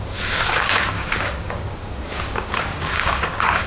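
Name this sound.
paper pages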